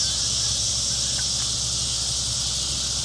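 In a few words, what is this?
insects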